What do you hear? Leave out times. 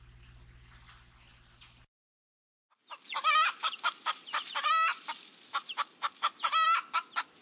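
Domestic hens clucking.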